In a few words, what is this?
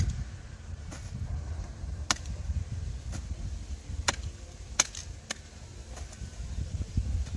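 cassava roots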